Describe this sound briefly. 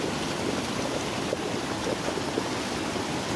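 Rain-swollen stream pouring down a small rocky drop: a steady, loud rush of water.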